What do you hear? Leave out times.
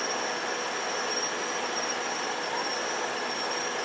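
A steady chorus of night insects, with thin, even high-pitched trills over a soft hiss.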